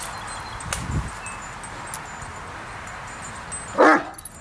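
A Great Dane gives a single short, loud bark about four seconds in, after a few seconds of low background.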